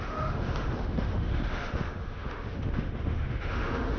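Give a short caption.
Wind buffeting the microphone of a camera riding along on a fast mountain-bike descent, with scattered rattles and knocks from the bike over rough ground.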